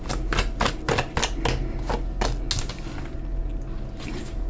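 A deck of oracle cards being shuffled by hand: a quick run of crisp card clicks, about five a second, that stops a little under three seconds in. Softer handling follows as a card is laid on the table.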